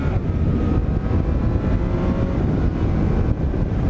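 Yamaha MT-09 motorcycle's inline three-cylinder engine running steadily while riding, heard from on the bike with a heavy low rumble underneath.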